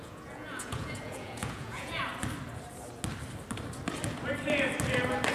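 A basketball bouncing on a hardwood gym floor, with indistinct voices of players and spectators. Several sharp short sounds, some chirping, come during play, getting busier and louder toward the end.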